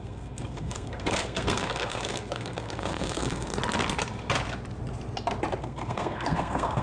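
Plastic bag crinkling as it is handled and folded shut, in irregular bursts that are loudest near the end.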